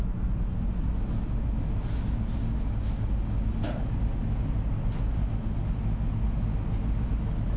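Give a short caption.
Truck engine running steadily close by: a loud, even, deep drone.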